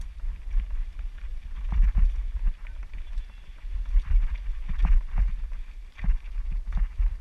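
Mountain bike rattling and clattering over a rough dirt trail on a fast descent, with irregular knocks from the bumps. A heavy wind rumble buffets the microphone.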